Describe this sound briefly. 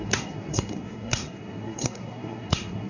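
A retractable pen's push button clicked over and over.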